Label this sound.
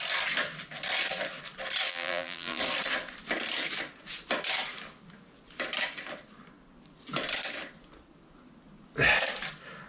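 ratchet wrench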